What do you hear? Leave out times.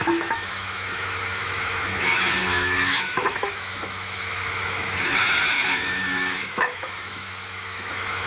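Cordless circular saw crosscutting timber lengths one after another, the motor whining up to speed and the blade running on between several loud cuts.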